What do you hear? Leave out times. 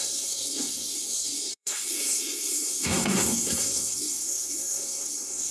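Butter and oil sizzling in a hot wok: a steady high hiss with a faint hum underneath.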